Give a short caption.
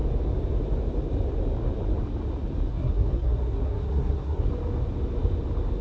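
Steady low rumble with a faint, steady high-pitched whine above it.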